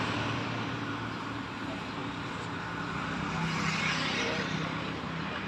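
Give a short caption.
Passing motor vehicles, their engine and road noise swelling and fading.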